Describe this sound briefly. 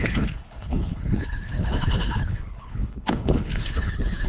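Goats bleating repeatedly in wavering, quavering calls.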